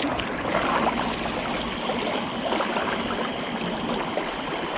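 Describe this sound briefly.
Flowing river current running steadily around a wading angler, with a few faint, sharp clicks now and then.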